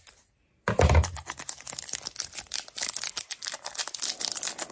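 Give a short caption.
Foil wrapper of a Pokémon booster pack crinkling loudly as it is cut with scissors and pulled open.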